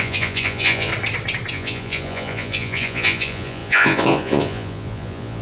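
Small irregular taps and clicks of skincare being applied: a product container handled and the product patted onto the face, with a louder cluster of sharp clicks about three and a half seconds in.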